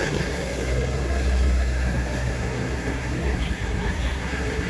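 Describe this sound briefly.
Motor vehicle engines running and passing.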